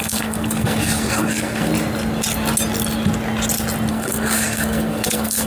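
Close-miked eating: chewing, then the crisp samosa pastry cracking as it is torn apart and bitten into, giving irregular sharp crackles and clicks, loudest about two to three seconds in. A steady low hum runs underneath.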